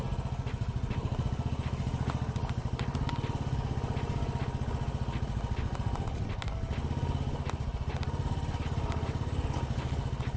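Royal Enfield Classic's single-cylinder engine running at low speed on a rocky dirt track, with a steady, even exhaust pulse. Scattered sharp clicks and knocks from the bike jolting over stones.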